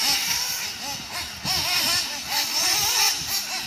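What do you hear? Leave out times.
Several nitro RC off-road cars' small two-stroke glow engines revving up and down as they race round a dirt track, the pitch rising and falling constantly.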